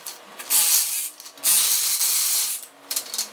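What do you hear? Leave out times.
Corded reciprocating saw cutting through thick coaxial cable.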